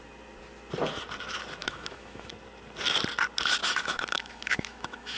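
Rustling and scraping with sharp clicks: a burst about a second in, then a denser run of clicks and rustles through the second half.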